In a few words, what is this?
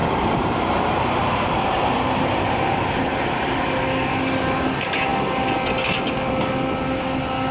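diesel shunter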